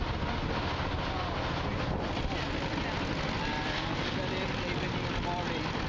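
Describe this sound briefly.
Outdoor street noise.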